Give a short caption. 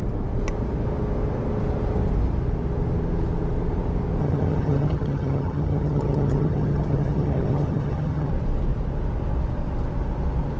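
Chevrolet Colorado ZR2 pickup accelerating, heard from inside the cab.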